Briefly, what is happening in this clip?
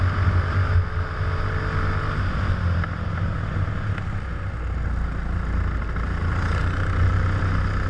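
Racing kart engine running steadily under way, heard through a helmet-mounted GoPro in its waterproof housing, mixed with a constant rush of wind noise.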